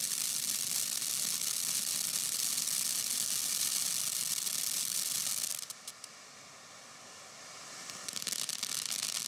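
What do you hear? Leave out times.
Black Cat Iron Maiden 500-gram firework cake spraying a fountain of sparks.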